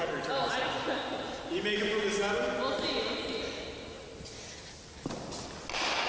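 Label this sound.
paddle ball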